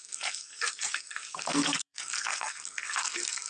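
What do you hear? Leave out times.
Masala-coated fish deep-frying in hot ghee.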